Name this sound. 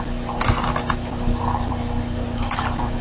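book page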